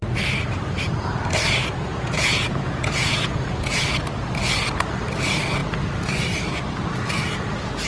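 Metal hand peeler scraping along a green cooking banana in repeated strokes, about one every three-quarters of a second.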